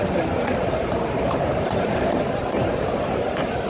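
A large knife chopping a barracuda into steaks, each blow cutting through the fish and striking the wooden block. There are about nine sharp chops in a quick, steady rhythm, with a short pause near the end.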